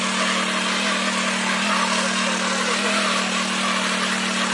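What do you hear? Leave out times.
Small petrol engine of a single-wheel power weeder running steadily under load as its tines till the soil between crop rows.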